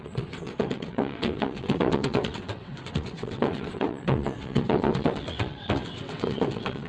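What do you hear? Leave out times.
Paint roller loaded with gray epoxy primer rolling and scraping over corrugated metal roof sheets and working in the primer bucket, with repeated short knocks throughout.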